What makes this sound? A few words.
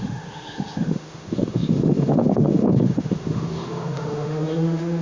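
engine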